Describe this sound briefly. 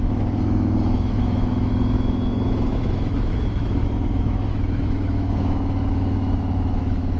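Yamaha Raider cruiser's big V-twin engine pulling hard.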